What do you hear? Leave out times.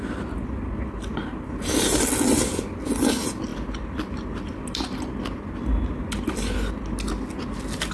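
Close-miked eating of instant noodle soup: metal chopsticks and a spoon click and scrape against the bowl.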